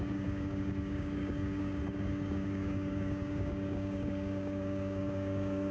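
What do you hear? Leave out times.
A boat's engine running steadily at an even speed, a constant hum with an unchanging pitch.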